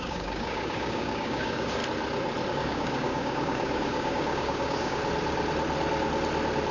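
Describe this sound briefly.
Mitsubishi Fuso dump truck's diesel engine running steadily while its hydraulic hoist raises the dump bed to tip hot asphalt, with a steady whine over the engine.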